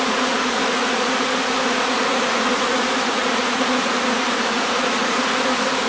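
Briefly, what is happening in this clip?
A swarm of honeybees buzzing: a steady, dense drone of many wingbeats that holds even throughout, with no break or change.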